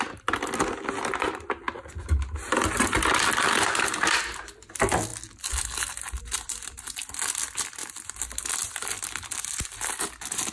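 Clear plastic packaging crinkling and rustling as it is handled and pulled off a black display stand, with irregular crackles, loudest about two and a half to four seconds in.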